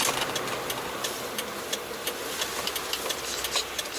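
Car driving, heard from inside the cabin: steady low engine and road noise with scattered light clicks and rattles, a sharper click just after the start.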